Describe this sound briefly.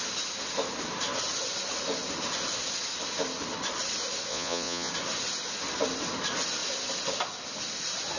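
Automatic wire mesh welding machine at work: a steady hiss and crackle of resistance-welding sparks.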